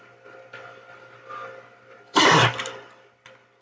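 A person coughs once, sharply, about two and a half seconds in, over a faint steady hum.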